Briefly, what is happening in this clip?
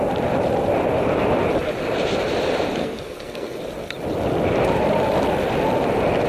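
Wind rushing over the microphone and the tyres of a mountain bike rumbling on a rough gravel road during a downhill descent.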